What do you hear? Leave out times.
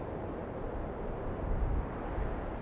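Outdoor field recording.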